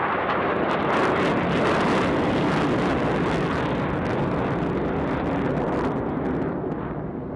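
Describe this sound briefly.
Jet roar from the Blue Angels' F/A-18 Super Hornets flying in formation.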